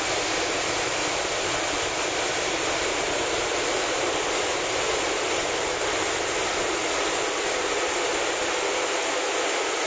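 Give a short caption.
Qube ZG500 five-chute optical color sorter running: a loud, steady, dense hiss that does not change.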